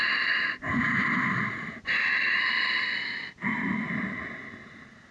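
A man breathing slowly and audibly, about four long breaths in and out in turn, the last one fading away.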